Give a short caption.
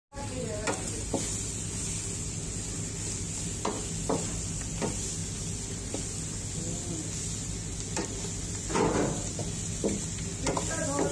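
Pork and green peppers sizzling in a hot wok while a metal ladle stirs them, scraping and knocking against the pan many times.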